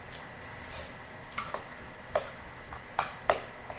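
Close-up eating sounds: a handful of sharp crunches and mouth clicks as crispy fried chicken is bitten and chewed. The loudest come in the second half.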